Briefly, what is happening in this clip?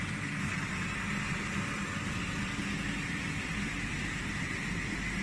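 Automatic plastic-crate washing and drying machine running: a steady machine noise with spraying water.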